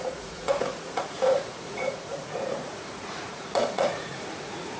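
Red grapes dropped by hand into a container: a string of soft taps, then two sharper clicks about four seconds in.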